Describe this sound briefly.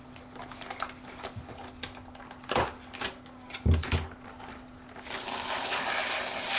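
Clear plastic packaging around a sheet of skateboard grip tape being handled: crinkling with sharp crackles and snaps.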